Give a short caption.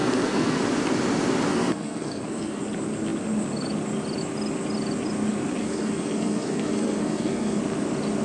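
Outdoor ambience over floodwater.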